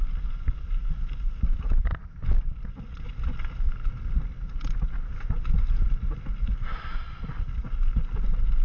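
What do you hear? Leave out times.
Mountain bike riding fast down a rough dirt and rock trail: wind buffeting the camera's microphone in a constant low rumble, with frequent sharp knocks and clatter as the bike and camera mount rattle over rocks and bumps.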